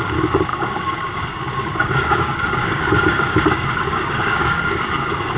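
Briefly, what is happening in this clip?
Water lapping and splashing against the hulls of a twin-kayak catamaran under sail, with irregular small knocks and wind noise on the microphone.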